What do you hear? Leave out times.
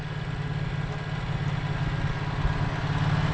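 Generac GP15000E portable generator's V-twin engine running steadily with no load, its idle control engaged.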